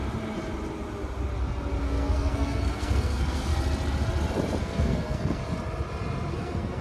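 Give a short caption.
Claas Lexion 770 combine harvester driving past on the road: a steady diesel engine drone with a deep rumble and a whine whose pitch drifts slowly as it goes by.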